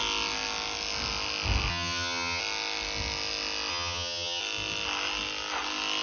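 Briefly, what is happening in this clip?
Electric horse clippers buzzing faintly and steadily as they trim the short hair on a Friesian horse's lower jaw and face.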